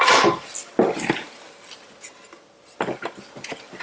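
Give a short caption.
Packaging being rummaged through and unwrapped by hand to get an item out of a subscription box: irregular rustling, crinkling and light knocks in four bursts with short quiet gaps between them.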